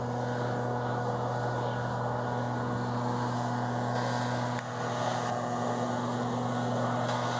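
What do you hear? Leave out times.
Small two-stroke engine of a backpack blower running steadily at high speed.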